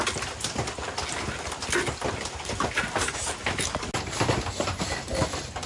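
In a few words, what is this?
tapping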